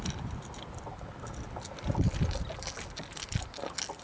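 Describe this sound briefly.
Close handling noises of a fishing lure being rigged: small clicks and rustles over a low rumble.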